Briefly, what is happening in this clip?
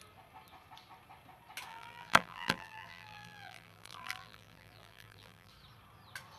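Domestic chickens clucking around the yard.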